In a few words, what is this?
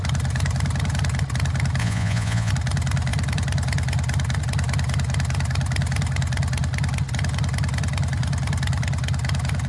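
motorcycle engine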